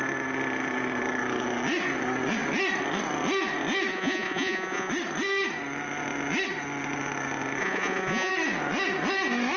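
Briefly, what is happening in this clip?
HPI Savage X 4.6 RC monster truck's small two-stroke nitro engine, revved in many quick blips with a few steadier stretches in between.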